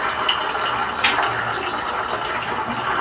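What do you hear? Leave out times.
Slabs of tofu frying in hot oil in an electric nonstick frying pan: a steady crackling sizzle.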